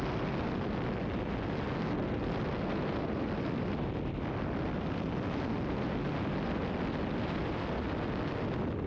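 Wind noise from the airflow of a paraglider in flight buffeting an action camera's microphone: a loud, steady rushing, easing slightly near the end.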